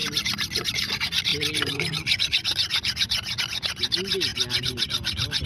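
A hand-held sharpening stone rubbed quickly back and forth over a flat steel blade, about four to five rasping strokes a second: the blade being whetted.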